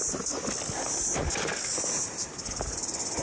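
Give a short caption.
Footsteps crunching on dry leaf litter and twigs, irregular and uneven, under a steady high-pitched chorus of insects.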